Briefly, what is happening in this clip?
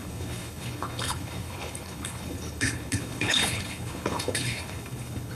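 Close-up eating sounds: a person chewing and biting a plate of stewed beef and soft boiled vegetables, with knife and fork clicking and scraping against the plate many times.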